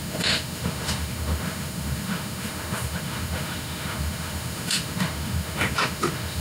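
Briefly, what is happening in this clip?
Mostly near silence, broken by faint, scattered clicks and small taps: tiny screws and a precision screwdriver being handled and driven into an mSATA-to-IDE adapter board.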